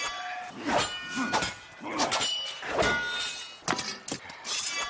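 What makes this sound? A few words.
metal clang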